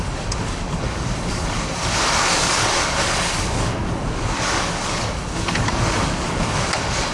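Hurricane Katrina's wind and driving rain battering a car, heard from inside with heavy wind rumble on the microphone. The gusts swell about two and a half seconds in and again about four and a half seconds in, and two sharp ticks come near the end.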